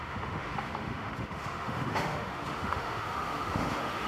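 Wind buffeting the microphone outdoors: a steady, low rumbling noise with a few faint ticks and no clear single source.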